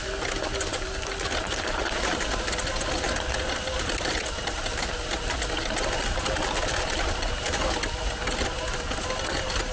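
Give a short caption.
Electric power wheelchair's drive motors running with a steady whine while the chair rolls over grass and a gravel track, with scattered small knocks from the rough ground.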